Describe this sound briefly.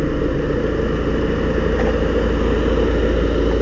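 Audi A5's 2.0-litre four-cylinder engine idling steadily, a low rumble, with a few faint clicks.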